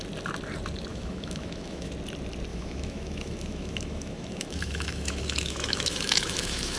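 Fish fillets sizzling and spitting in oil in a small frying pan on a gas camping stove, the crackle growing louder and denser over the last few seconds.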